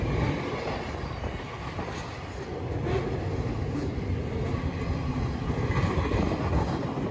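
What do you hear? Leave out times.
Freight train passing close by.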